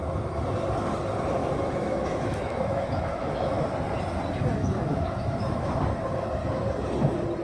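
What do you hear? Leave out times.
London Underground tube train running through a tunnel, heard from inside the carriage. It is a loud, steady rumble of wheels on rail with a continuous droning tone.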